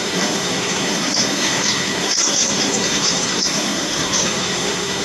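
Room tone, a steady hiss with a faint low hum, broken by a handful of short, high-pitched clicks or squeaks in the middle; the loudest comes about two seconds in.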